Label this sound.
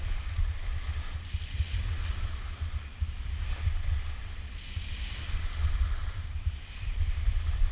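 skiing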